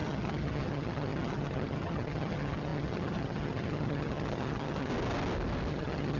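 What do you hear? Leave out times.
Motorcycle riding along a road at speed: a steady engine drone buried in heavy wind buffeting on the microphone, with the wind hiss swelling several times.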